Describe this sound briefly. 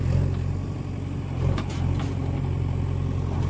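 Diesel engine of a JCB 3DX backhoe loader running steadily under work, with scattered sharp knocks and clatter.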